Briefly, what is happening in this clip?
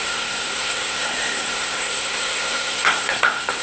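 Steady faint hiss.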